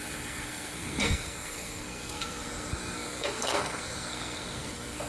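Workbench handling noises over near silence: one sharp knock about a second in, a couple of faint ticks, then a short cluster of knocks around three and a half seconds in, as the hot air rework handle is lifted from its stand.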